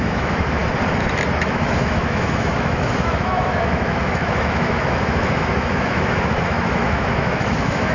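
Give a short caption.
Steady, dense din of an indoor go-kart hall, with karts running and voices mixed in.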